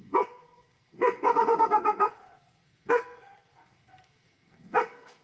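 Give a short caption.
Dog barking in very rapid-fire bursts, the staccato 'sprinkler bark'.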